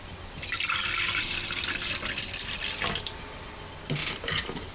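Cider pouring from a jug into a drinking glass in a steady stream for about two and a half seconds, then a few short clicks.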